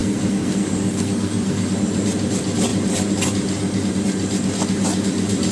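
Metal spoon scraping and tapping on a steel plate while a roasted leaf wrapping is peeled open and crinkled, a few soft clicks over a steady low hum.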